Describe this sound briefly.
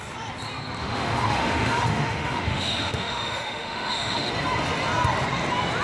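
Indoor volleyball game sounds in a large, echoing hall: sneakers squeaking on the court, ball contacts and players and spectators calling out.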